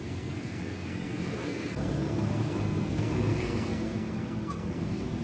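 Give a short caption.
Road traffic: car and motorcycle engines running and passing as a steady low rumble.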